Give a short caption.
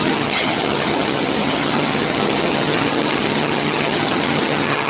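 Steady din of steel drum production-line machinery: a dense, even hiss over a low rumble.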